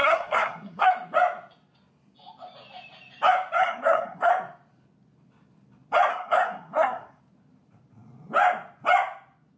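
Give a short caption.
A Cavalier King Charles spaniel barking in quick runs of two to five barks, five runs in all, at a plush laughing-monkey toy. Before the first two runs there is a fainter, higher, rattling chatter.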